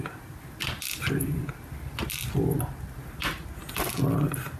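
Sharp little metal clicks and taps as a pin-tumbler padlock core is taken apart by hand: the brass plug pushed out with a plug follower and its pins coming out. It is several separate clicks, the loudest two about three and a half and four seconds in.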